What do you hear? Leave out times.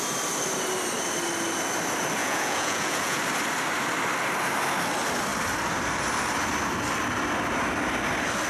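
Tram running along its rails, heard from inside the car: a steady rolling noise with faint whining tones that glide slowly up and down in pitch as the tram speeds up and slows.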